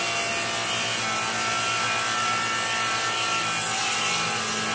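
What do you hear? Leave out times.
Delta table saw ripping a long board.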